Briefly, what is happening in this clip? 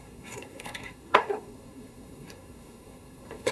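Light metallic clicks and clinks as the cutting disc and quick-release nut are taken off an angle grinder's spindle by hand.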